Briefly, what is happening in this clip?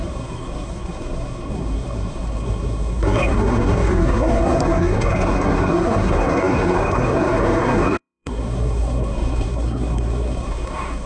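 Car driving, heard from inside the car: engine and road noise.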